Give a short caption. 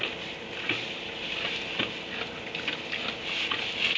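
Donkeys moving and nosing about in wood-shavings bedding: rustling and crunching with scattered soft knocks.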